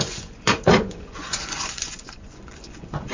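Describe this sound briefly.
A chef's knife cutting an onion on a plastic chopping board.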